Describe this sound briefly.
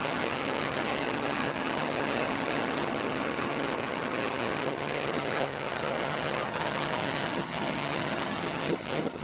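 Ashok Leyland sleeper coach's diesel engine and road noise heard from the driver's cabin while the bus is under way: a steady, loud rumble.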